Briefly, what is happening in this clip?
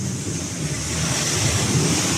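Nissan Patrol Y61's ZD30 turbodiesel engine revving hard under load, its note rising and falling again and again as the big off-road tyres spin and scrabble on loose rock and mud.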